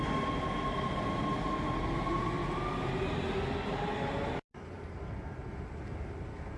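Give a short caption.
LA Metro subway train moving through an underground station: rumbling wheel and rail noise with a steady high-pitched whine and an electric motor tone rising in pitch as the train gathers speed.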